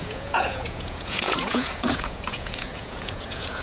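A few light clicks and knocks over faint room noise, the loudest about one and a half seconds in.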